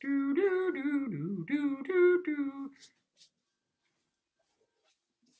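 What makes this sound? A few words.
humming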